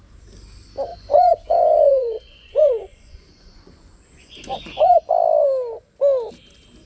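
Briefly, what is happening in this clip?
Spotted dove cooing.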